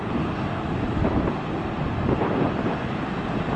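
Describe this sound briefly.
Jet airliner's engines running at taxi power as the wide-body aircraft rolls past, a steady rumble and hiss with a few brief louder swells.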